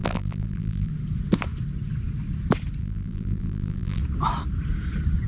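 Rocks knocking sharply against one another as they are set down to ring a fire pit, a few separate clacks over a low steady rumble of nearby highway traffic.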